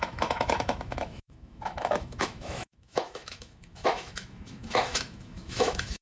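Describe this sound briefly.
Plastic kitchen gadgets handled on a countertop: a long run of sharp clicks, snaps and knocks, many in quick clusters, as a push-down vegetable chopper's lid is pressed through its blade grid into the container.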